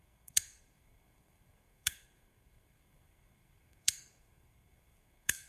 Sound effects > Objects / House appliances
Lamp Switch easy Recorded that sound by myself with Recorder H1 Essential / in office